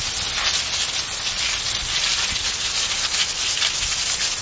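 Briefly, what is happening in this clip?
Garden hose spray wand spraying water onto the ground, a steady hiss that starts suddenly and swells a little as the spray moves. The water is washing sand off the ground.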